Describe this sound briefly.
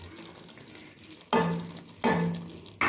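Chicken karahi simmering gently on low heat in a metal karahi, a faint steady sizzle, with a few sharp taps and scrapes of a plastic spatula against the pan.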